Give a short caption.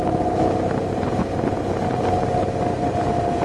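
BMW R 1200 GS flat-twin boxer engine running under way, its steady note dipping in pitch a few times as the bike slows or changes speed, with road and wind noise underneath.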